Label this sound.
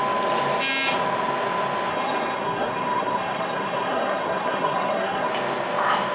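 elevator buzzer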